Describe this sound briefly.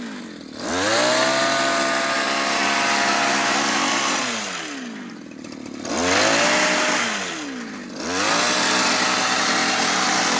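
Small petrol engine of a handheld tea harvesting shear with leaf tray, cutting across tea bushes.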